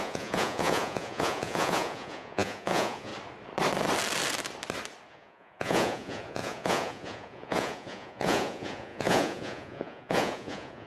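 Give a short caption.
Nico Cosmic Smash 104-shot fireworks battery firing.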